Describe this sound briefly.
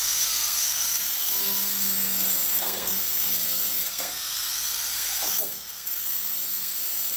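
Handheld power grinder running against a freshly cut sheet-metal edge to deburr it: a steady high whine over a rough grinding hiss.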